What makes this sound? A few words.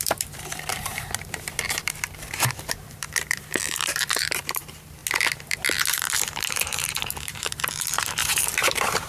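plastic packaging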